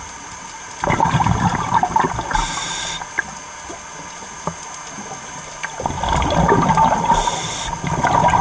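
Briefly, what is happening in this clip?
Scuba diver breathing underwater.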